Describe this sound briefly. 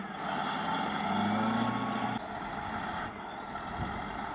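Heavy diesel engines of two push-pull wheel tractor scrapers working hard under full load while climbing a steep embankment.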